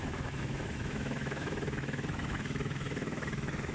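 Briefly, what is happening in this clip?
Rescue helicopter flying close overhead, its rotor and engine running loud and steady.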